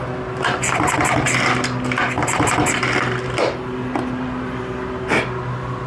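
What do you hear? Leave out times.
Small metal clinks and taps of hand tools on a new spark plug as it is gapped and fitted.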